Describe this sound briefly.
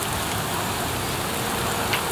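Steady, even outdoor background hiss with a few faint ticks, and no clear single source standing out.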